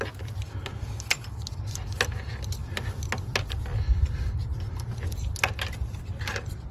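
Plastic automotive wiring connectors and harness being handled, giving scattered light clicks and rattles, over a low steady rumble.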